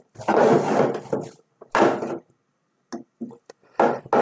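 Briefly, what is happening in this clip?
Wooden spoon stirring and mashing thick cabbage fufu dough in an aluminium saucepan, scraping and knocking against the sides of the pot in irregular strokes. The fufu is at its final stiff, dough-like stage.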